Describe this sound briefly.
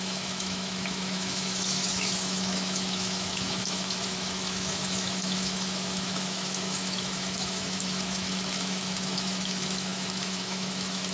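Coated okra deep-frying in hot oil in a steel kadai.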